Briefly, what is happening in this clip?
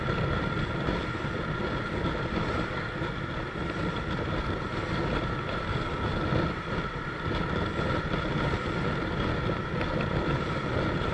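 Motorcycle engine running at steady road speed, mixed with wind noise buffeting the microphone.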